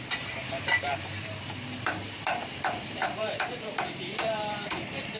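Cleaver chopping a roast duck on a thick round wooden chopping block: a few separate chops, then from about two seconds in a quick, even run of about nine chops, two or three a second.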